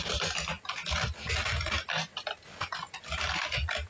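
Typing on a computer keyboard: fast runs of key clicks, with a brief pause a little past the middle.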